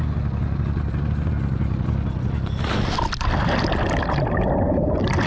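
A boat motor idling with a steady low hum; about two and a half seconds in, a loud splash as a scuba diver drops into the water, followed by rushing, bubbling underwater noise.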